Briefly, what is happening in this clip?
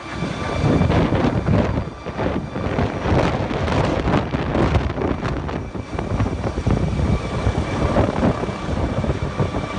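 Air ambulance helicopter taking off and climbing away overhead: loud rotor noise with a steady high turbine whine, gradually fading as it departs.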